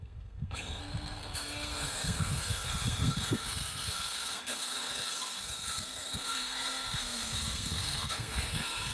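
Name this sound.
circular saw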